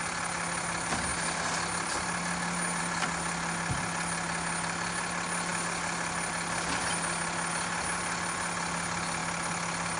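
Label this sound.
garbage truck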